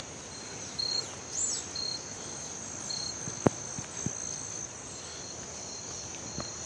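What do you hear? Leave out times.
Crickets chirping in the forest.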